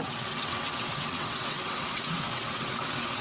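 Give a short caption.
Thick hareesa, a porridge of wheat, lentils and chicken, simmering in a pot: a soft steady hiss with scattered small pops and clicks.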